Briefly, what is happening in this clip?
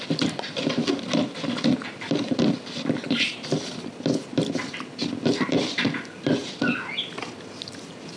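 Close-miked crackling, tapping and scraping as a crumbly grey block is broken up and crushed by hand on a steel plate.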